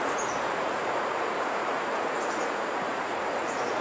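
Steady outdoor ambience: an even hiss with a thin, steady high-pitched whine above it, with no distinct events.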